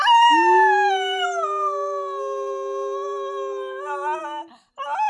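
Cocker spaniel howling: one long howl of about four seconds that swoops up at the start and then holds a steady note, with a second howl starting near the end.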